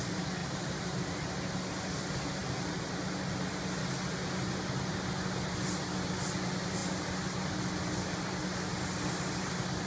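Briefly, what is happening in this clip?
Automotive paint spray gun hissing steadily as colour coat is applied, over a constant low hum.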